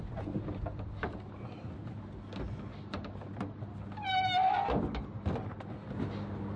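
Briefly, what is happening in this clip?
Clicks, knocks and rustles of car interior trim and wiring being handled by hand.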